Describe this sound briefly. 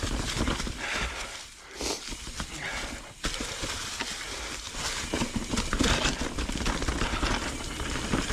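Mountain bike riding down a rocky trail covered in dry leaves: tyres rolling over leaves and rock, with the bike rattling and knocking irregularly over the bumps.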